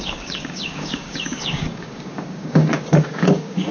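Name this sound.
bird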